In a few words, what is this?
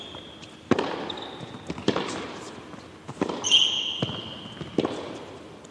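tennis rally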